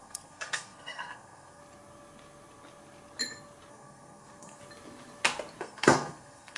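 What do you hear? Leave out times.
Tableware clinking during a meal: metal chopsticks and spoons tapping and scraping against ceramic bowls and plates in scattered short clicks.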